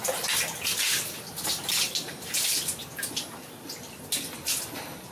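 Water splashing and sloshing in a plastic bucket as a baby monkey ducks and paddles in it: a run of irregular splashes.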